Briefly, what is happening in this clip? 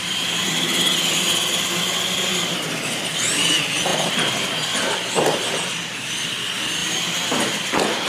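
Radio-controlled monster trucks racing across a concrete floor: a steady high whine from their electric motors and gears, with pitch glides as they speed up and slow, over tyre noise.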